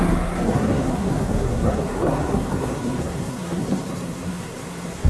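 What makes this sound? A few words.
thunderstorm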